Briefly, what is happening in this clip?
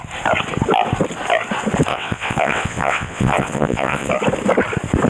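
A hunting dog struggling with a young wild boar in the undergrowth: a fast, uneven run of animal cries, grunts and growls.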